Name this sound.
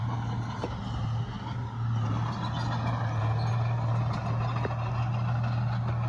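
diesel engine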